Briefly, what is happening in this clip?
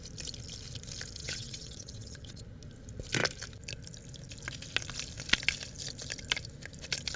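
Hands squeezing and crushing water-soaked lumps of red dirt and brick paste in a plastic bucket of muddy water, with wet squelching and dripping.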